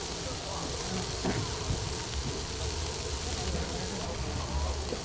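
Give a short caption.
Egg batter and pork patties sizzling steadily in the round wells of a hot griddle pan, with a few faint knocks.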